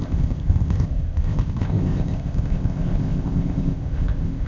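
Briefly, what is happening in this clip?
Small pit bike engine running under heavy load and revving as it tows a car on a strap, heard from inside the towed car, with scattered clicks and clatter.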